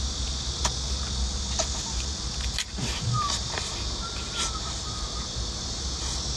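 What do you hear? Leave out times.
Sucking and slurping at a cooked lobster's shell, with scattered sharp clicks of shell.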